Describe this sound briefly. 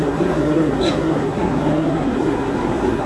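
A boat's motor runs with a steady hum over engine and water noise.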